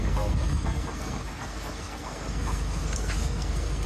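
A pack of dogs and puppies milling about on wet ground, with the light patter and scuffing of paws and short scattered ticks, mostly in the first second, over a low steady rumble.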